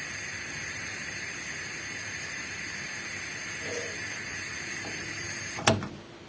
Sound effects > Objects / House appliances
Turning on a gas stove, leaving the flame for a bit and then turning it off
turn-on, cooker, stove, cook, cooking, gas-stove, kitchen, flame, burner, gas